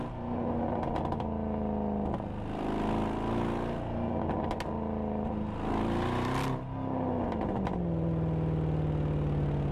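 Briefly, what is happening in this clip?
Mercedes-AMG C63 Black Series' 6.2-litre V8 pulling along on the road at moderate revs, the engine note sagging slowly and picking up again with the throttle.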